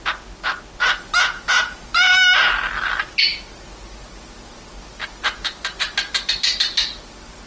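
Cockatiel making a run of short clicking chirps that speed up, then one harsh, raspy call a little over two seconds in and a sharp click soon after. After a pause comes a second, faster run of about a dozen clicking chirps.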